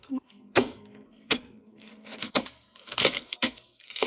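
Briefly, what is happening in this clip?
Meat cleaver chopping through crispy deep-fried pork belly (lechon kawali) on a wooden cutting board.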